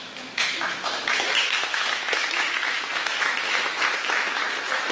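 Audience applauding, many hands clapping; the applause grows louder about half a second in and keeps up steadily.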